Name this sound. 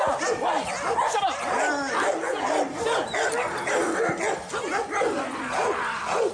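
dog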